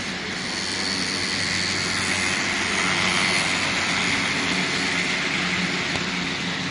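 Model train running on its track: a steady hum of the motor and wheels on the rails, growing louder as the cars pass close by in the middle.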